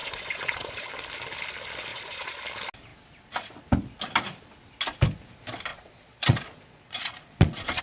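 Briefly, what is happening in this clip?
A hoe chopping and scraping rapidly into stony soil.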